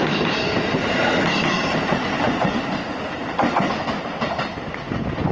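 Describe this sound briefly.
Electric commuter train accelerating away from a platform: the inverter and traction motors whine in tones that rise in pitch as it speeds up, over the clack of wheels on rail joints.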